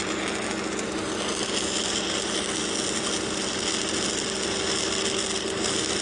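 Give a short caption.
Shielded metal arc (stick) welding on 6-inch schedule 80 steel pipe, an 8010 rod burning in a downhill cap pass: the arc sizzles evenly and without a break, with a steady hum underneath.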